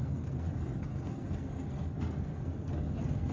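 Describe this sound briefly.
Car driving over broken, potholed asphalt, heard inside the cabin: a loud, steady low rumble of engine and tyres on the rough road.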